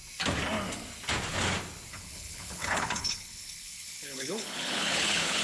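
Metal parts clanking and knocking several times as they are handled, then a power tool spinning up with a rising whine about two-thirds of the way in and running on with a steady hiss.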